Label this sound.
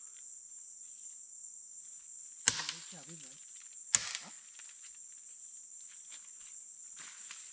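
chopping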